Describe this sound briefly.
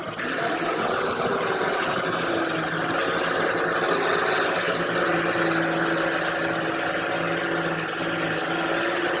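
Diesel engines of heavy machinery running in successive clips.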